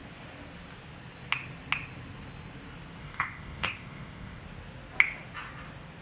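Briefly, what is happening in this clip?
Short, sharp clicks from taps on a smartphone's on-screen keyboard while a search is typed, about seven at irregular intervals, over a faint steady low hum.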